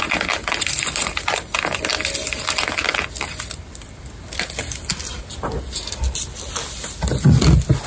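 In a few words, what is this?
plastic glove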